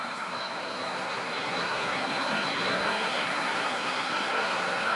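Articulated low-floor tram passing close by: a steady rush and rumble of wheels on rail, growing slightly louder as it draws alongside, with a thin high whine through the first half.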